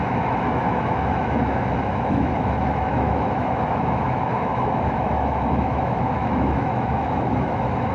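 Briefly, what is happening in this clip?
Inside the passenger car of an SRT Red Line electric commuter train running at steady speed: an even rumble and hiss of wheels on rail and running gear, with a faint thin high tone held throughout.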